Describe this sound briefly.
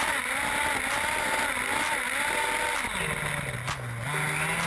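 Radio-controlled off-road buggy's motor heard from on board, its pitch rising and falling repeatedly as the throttle is worked across the sand, with a hiss of wind and sand noise underneath.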